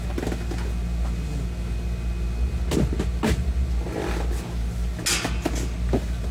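A scattering of short knocks and clunks as things are handled, the loudest three about three, three and a half and five and a half seconds in, over a steady low hum.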